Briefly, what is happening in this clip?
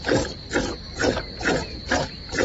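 Milk squirting from a cow's teats into a plastic bucket during hand milking.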